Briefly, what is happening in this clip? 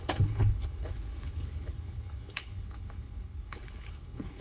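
Scattered light clicks and knocks at an irregular pace over a low rumble.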